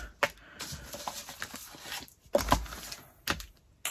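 Collage-covered board panels rustling and knocking on a tabletop as they are handled and turned over, with a few sharp knocks, the loudest about two and a half seconds in.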